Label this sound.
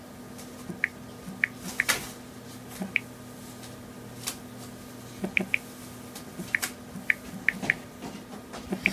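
phone keyboard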